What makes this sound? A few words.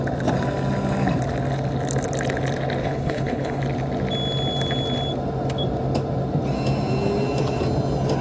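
coffee machine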